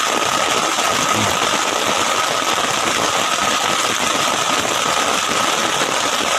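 Heavy rain falling steadily on a tent, heard from inside it as a dense, even patter, with a thin steady high tone running underneath.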